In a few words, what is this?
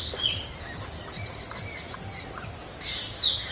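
bird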